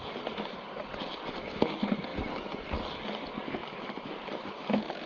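Electric mountain bike riding over rough, grassy ground: a steady rush of tyre and ride noise with frequent irregular knocks and rattles from bumps. The noise fades near the end as the bike slows.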